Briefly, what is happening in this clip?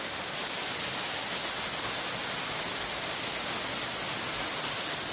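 Heavy rain pouring down onto a tiled courtyard and plants: a loud, steady hiss that never lets up.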